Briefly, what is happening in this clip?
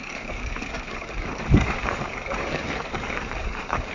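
Wind buffeting the microphone over the rattle and tyre noise of an electric mountain bike riding a rough dirt trail, with scattered knocks from bumps.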